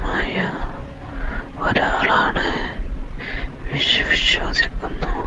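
A person whispering close up in short breathy phrases, with a few sharp clicks between them.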